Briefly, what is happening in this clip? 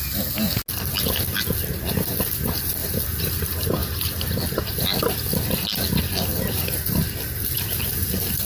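A sow and her newborn piglets grunting faintly as they root and move through a nest of dry grass and straw, with many short rustles and clicks.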